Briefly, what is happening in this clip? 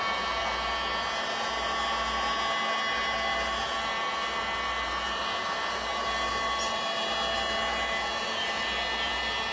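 Genesis heat gun blowing steadily on its low setting to warm a pad's adhesive: an even whirring hiss with thin whining tones that holds unchanged throughout.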